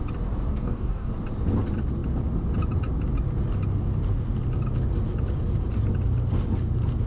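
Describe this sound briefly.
Boeing 737-800 touching down and rolling out on the runway, heard from the cockpit: a steady, loud rumble of engines and wheels on the runway, with light clicks and rattles throughout.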